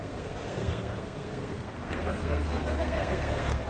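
A vehicle engine running, a low steady drone that grows stronger about halfway through, under people talking nearby.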